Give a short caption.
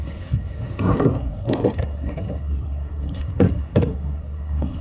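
Plastic drink bottle knocking down on wooden deck boards: several sharp knocks.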